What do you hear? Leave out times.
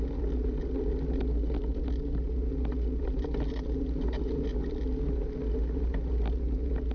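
Steady low rumble of wind and movement noise on a moving GoPro's microphone, with scattered faint clicks and rattles.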